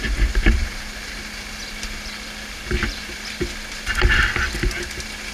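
Mountain bikes rolling past close by at a group start: a low rumble of tyres and wind on the microphone, with scattered clicks and knocks from the bikes, the sharpest about four seconds in.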